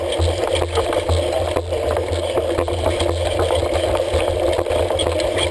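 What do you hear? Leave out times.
Mountain bike riding over a bumpy dry dirt trail, heard from a camera mounted on the handlebars: the bike rattles steadily over a low rumble, with many small clicks and knocks from the bumps.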